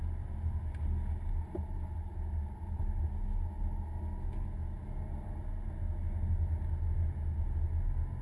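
Subaru WRX's turbocharged flat-four engine running steadily with tyre and road noise, heard from inside the cabin while driving, as a low, even drone.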